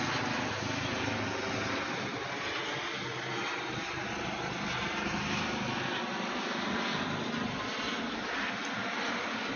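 Steady city-street noise, with a city bus running past close by near the end.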